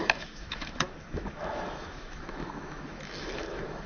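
Light clicks and scrapes of fishing gear being handled as a landing net with a caught fish is brought in and laid on a log, with a sharper click about a second in.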